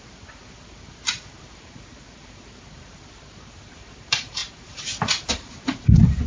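A dog pawing at and pressing down on a cat eating from a steel food bowl in a red stand: a single click, then a quick run of sharp clicks and knocks, ending in a heavy thump near the end.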